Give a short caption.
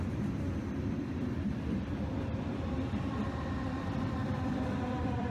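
DB Class 425 electric multiple unit pulling into the platform, its wheels rumbling steadily.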